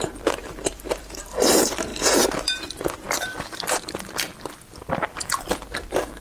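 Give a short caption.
Close-miked eating: chewing and crunching of a crisp sesame flatbread and wide flat noodles.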